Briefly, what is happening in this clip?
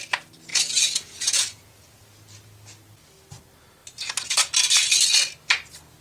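Hand tools and metal parts clinking and clattering.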